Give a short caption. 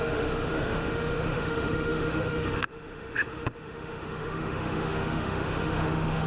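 Steady drone of a jump plane's engines and propellers heard from inside the cabin.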